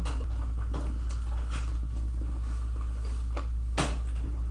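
Close-up chewing and wet mouth clicks while eating, over a steady low hum. About four seconds in, a single sharp clink of a metal spoon against the plate.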